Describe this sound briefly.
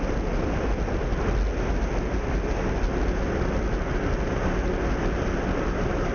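Vintage R1–R9 subway train running through an underground station without stopping.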